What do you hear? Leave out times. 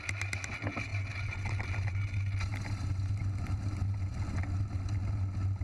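Steady wind rumble on the camera's microphone and fat tyres rolling over a dirt track as a fatbike rides downhill.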